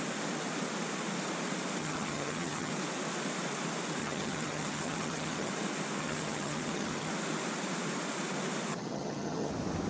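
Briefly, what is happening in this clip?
Mountain stream rushing over rocky cascades: a steady rush of water.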